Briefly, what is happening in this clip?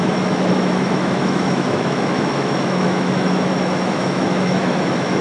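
Offshore industrial machinery running steadily: a loud, constant drone with a low hum and a thin high whine.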